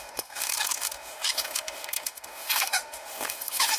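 A string of short plastic clicks and scrapes, with a sharper knock about half a second in, as the round plastic stand base of a CRT monitor is handled and worked loose.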